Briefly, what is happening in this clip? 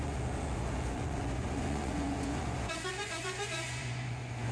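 Otokar Sultan bus's diesel engine running steadily on the move.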